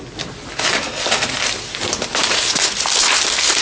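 Sheets of paper rustling and crinkling as they are handled, louder about three seconds in.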